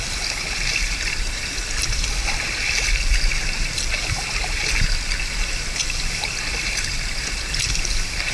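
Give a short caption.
Kayak paddle strokes on calm sea water: soft splashing and dripping from the paddle blades, with scattered small ticks.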